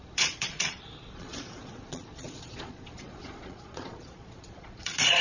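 Coins clicking and clinking as they are stacked one by one onto the plastic plate of a No Face coin bank and picked up off a tabletop, with three sharp clicks about half a second in and lighter taps after. A brief voice-like sound near the end.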